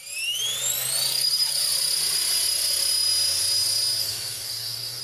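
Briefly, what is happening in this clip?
KDS 450 electric RC helicopter's motor and rotor running with a steady high whine.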